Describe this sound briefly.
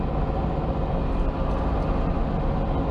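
Front loader's diesel engine running steadily under way, a loud constant drone heard from inside the cab.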